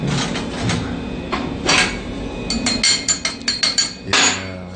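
Steel axle rod being handled and fitted through a folding hand-cart's steel frame on a steel workbench: a string of metallic clicks and clinks with short ringing, growing busier in the second half, the loudest knock near the end.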